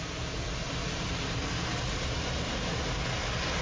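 Jet engines of a Singapore Airlines Boeing 787 running as the airliner moves close past on the ground: a steady rush of noise over a deep rumble, growing slightly louder toward the end.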